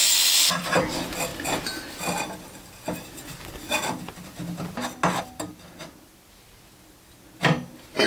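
An angle grinder with a 60-grit flap disc grinds the end of a steel square tube, then stops less than a second in. Scattered clanks and scrapes follow as the steel tube is handled and set into place in a welded square-tube frame, with two sharper knocks near the end.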